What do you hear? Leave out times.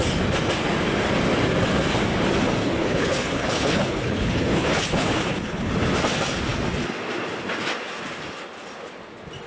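Intermodal freight train rolling past: wagons loaded with semi-trailers and containers rumble, their wheels clacking over the rail joints again and again.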